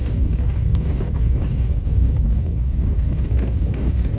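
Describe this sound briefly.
A vehicle driving over a rough gravel road: a steady low rumble of engine and tyres, with small knocks and ticks from stones throughout.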